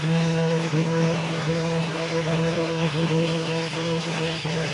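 Petrol hedge trimmer running at high speed, its steady engine note dipping briefly about once a second as the blades bite into the shrub.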